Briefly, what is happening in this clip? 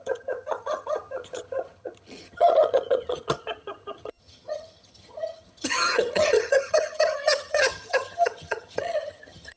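A person laughing hard in three long bouts of rapid, repeated ha-ha pulses.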